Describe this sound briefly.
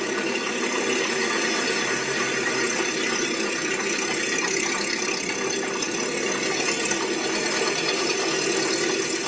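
Steady mechanical running with a rattle, like an engine at idle, holding an even level throughout.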